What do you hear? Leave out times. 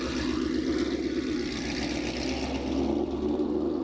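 Whipple-supercharged 2016 Mustang GT's 5.0 V8 running, pulling away slowly.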